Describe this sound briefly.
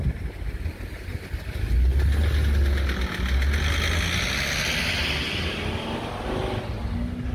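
Street traffic: the low rumble of cars driving by.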